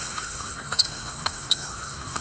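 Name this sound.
garden hose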